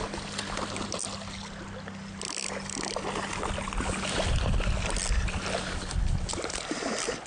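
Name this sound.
engine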